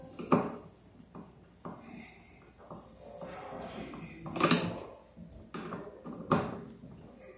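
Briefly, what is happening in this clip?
A screwdriver working on a metal electrical junction box.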